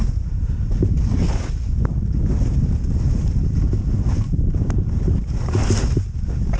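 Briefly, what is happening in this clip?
Wind buffeting an action camera's microphone as a skier descends through deep powder.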